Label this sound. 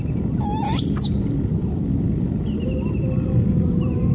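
animal call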